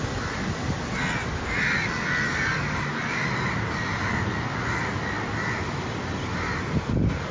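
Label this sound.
animal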